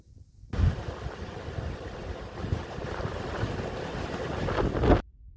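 Loud, steady rush of fast-flowing floodwater with wind on the microphone. It starts suddenly about half a second in and cuts off abruptly near the end.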